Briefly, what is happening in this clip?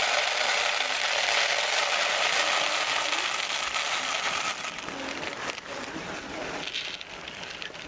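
Dry grain chicken feed pouring from a plastic bag into a plastic chicken feeder, a steady rush of falling grains with the bag crinkling.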